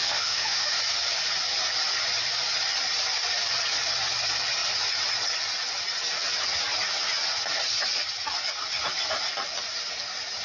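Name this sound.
sizzling pan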